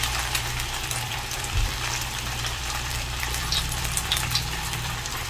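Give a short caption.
Marinated catfish steaks shallow-frying in a little hot oil in a pan.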